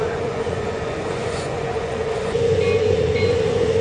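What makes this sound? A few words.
model train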